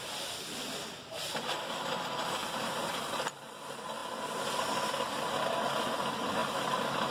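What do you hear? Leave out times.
Kitchen & Wade geared pillar drill running, its motor and gearbox giving a steady mechanical whir.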